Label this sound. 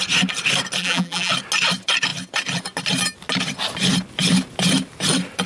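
hoof rasp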